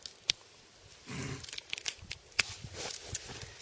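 Carrots being pulled up out of a garden bed by their leafy tops: roots tearing out of the soil and foliage rustling. There is a sharp snap about half a second in, then a run of tearing and crackling from about a second and a half.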